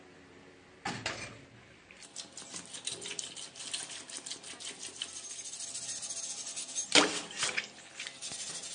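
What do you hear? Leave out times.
Rusty steel axe head being scraped and scrubbed by hand in a steel bowl of water after a rust-remover soak: repeated rubbing and scraping strokes of metal on metal, with water sloshing.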